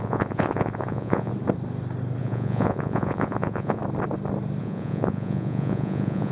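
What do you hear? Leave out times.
Tow boat's engine running steadily under way, a continuous low drone, with wind buffeting the microphone and rushing water.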